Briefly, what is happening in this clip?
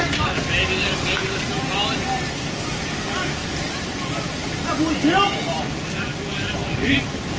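Voices of players and onlookers calling out across a baseball field.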